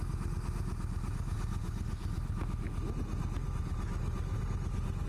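Yamaha V-Star 1300's V-twin engine idling steadily while the bike is stopped.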